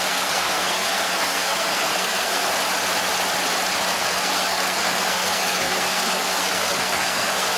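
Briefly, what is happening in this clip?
Kubota ARN460 combine harvester running under load as it cuts and threshes rice: a loud, steady mechanical din from its diesel engine and threshing works, with a constant low hum underneath.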